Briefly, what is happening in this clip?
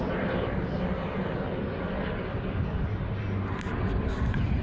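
Police helicopter circling overhead.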